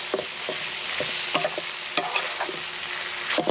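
Squid and holy basil stir-fry sizzling in a hot pan as it is stirred, with repeated short scrapes and knocks of the utensil against the pan, the loudest a little before the end.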